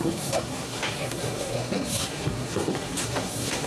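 Dry-erase marker writing on a whiteboard: a run of short, irregular strokes as words are written out.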